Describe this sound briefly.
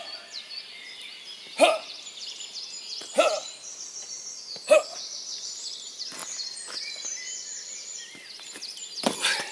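Forest birds chirping and singing throughout.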